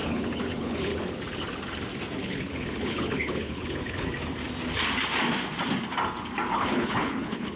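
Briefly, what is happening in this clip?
Diesel engines of a crawler excavator and tractors running steadily.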